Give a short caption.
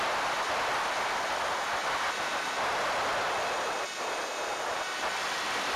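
Steady rush of wind noise on the onboard camera's microphone of a ZOHD Drift FPV plane flying a low, fast pass.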